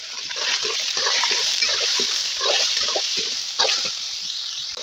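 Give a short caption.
Chicken pieces tipped into hot oil in a metal wok, setting off a sudden loud sizzle that slowly dies down as the meat fries.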